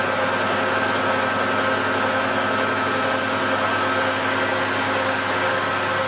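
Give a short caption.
Metal lathe running steadily under power, its motor and gear train giving a constant hum, as a parting tool machines the flange of a steel pin.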